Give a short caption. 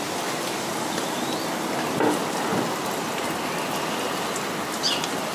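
Steady rain pattering.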